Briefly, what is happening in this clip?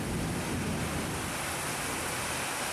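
Heavy rain pouring down steadily.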